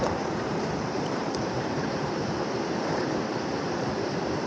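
Fast-flowing river rushing steadily, an even, unbroken roar of water.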